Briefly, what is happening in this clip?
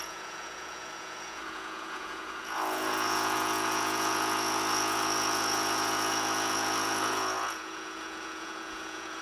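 Milling machine taking heavy cuts in aluminum with a dovetail cutter.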